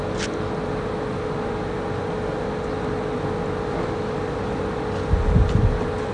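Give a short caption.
Steady vehicle engine noise with a constant low hum, heard outdoors by the roadside.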